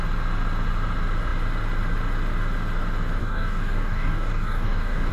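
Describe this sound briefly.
Helicopter engine and rotor heard from inside the cabin: a steady, unbroken drone with a constant higher whine above it.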